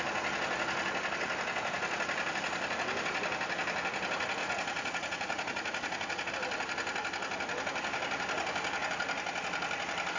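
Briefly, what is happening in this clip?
John Deere 620 two-cylinder tractor engine running steadily at low speed, at the pulling sled.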